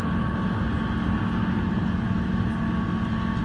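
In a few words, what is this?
traffic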